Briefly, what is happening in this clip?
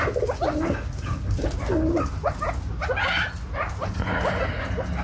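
Flock of chukar partridges feeding on fresh greens: many faint pecking and rustling ticks, with scattered soft short calls.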